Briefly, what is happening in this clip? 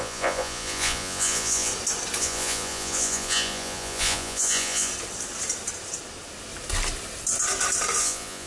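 Scattered clinks and knocks of a glass jar and kitchenware as salt is added to a pot of boiling water.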